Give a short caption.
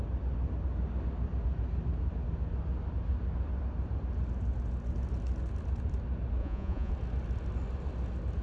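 Steady deep rumble of a large container ship's engines as it passes close by.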